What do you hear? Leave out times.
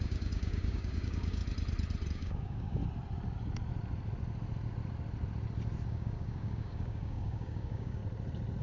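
An engine running steadily with a low rumble.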